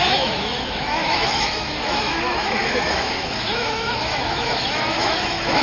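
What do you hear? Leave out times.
Several 1/8-scale nitro RC buggy engines racing around the track, their high whine rising and falling as they rev up and back off.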